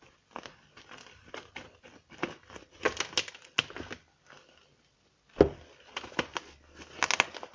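Scissors cutting into bubble-wrap packaging, the plastic crinkling and crackling in irregular bursts, with a short pause about four seconds in.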